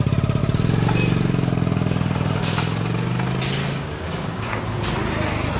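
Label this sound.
motorcycle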